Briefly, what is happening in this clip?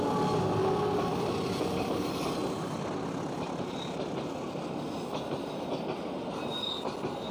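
Diesel-hauled parcel train, double-headed by GE CC206 and CC201 locomotives, passing with its engines running and the wheels clicking regularly over the rail joints.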